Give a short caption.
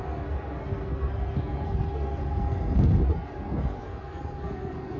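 Boat motor humming steadily under wind buffeting the microphone.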